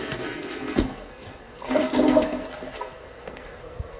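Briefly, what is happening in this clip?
American Standard Stallbrook flushometer toilet flushing.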